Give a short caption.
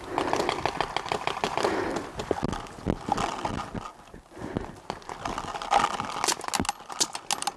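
Paintball field sounds: scattered sharp pops of paintball markers and the knocks and rattle of the player's gear as he moves and aims behind bunkers.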